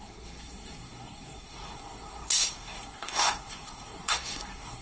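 A key or similar sharp object punching into an aluminium beer can to make a shotgunning hole: one sharp, loud pop about halfway in, a short hiss of escaping gas, and a smaller click near the end.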